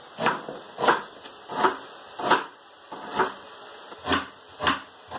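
Kitchen knife chopping a red onion on a wooden cutting board: about ten separate cuts, roughly one every two-thirds of a second.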